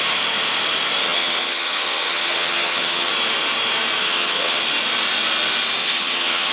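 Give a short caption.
Corded handheld circular saw running steadily as it cuts along a plywood sheet, its motor pitch wavering slightly as the blade is fed through the wood.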